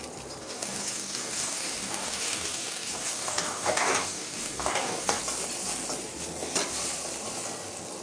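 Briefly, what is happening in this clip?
Rice and egg frying in oil in a hot wok, sizzling, while a metal wok ladle scrapes and clacks against the pan as it stir-fries them.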